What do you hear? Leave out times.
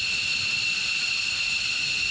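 F-15E Strike Eagle's twin jet engines running steadily at idle: a high whine of steady tones over a hiss.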